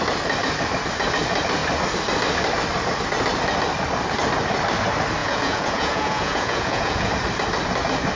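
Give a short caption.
WAP-4 electric locomotive and its train of passenger coaches passing close by at speed: a loud, steady rush of wheel and rail noise with a clickety-clack over the rail joints.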